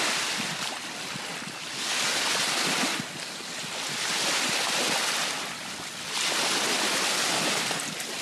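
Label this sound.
waves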